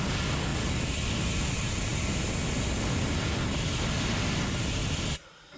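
Compressed-air blow gun blasting air into a refrigerator's defrost drain to clear a blockage, a loud steady hiss that cuts off abruptly near the end.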